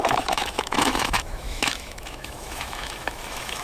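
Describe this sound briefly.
Hot water poured from a Jetboil stove's cooking cup into an instant-noodle bowl.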